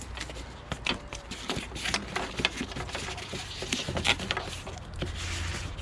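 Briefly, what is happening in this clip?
Plastic vapour barrier being peeled off the sticky butyl tape on a car's inner door panel, giving a run of irregular crackles and rustles.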